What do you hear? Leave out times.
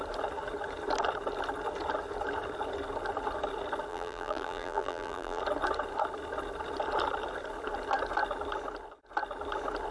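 Steady rushing noise of a ride along a bumpy dirt trail.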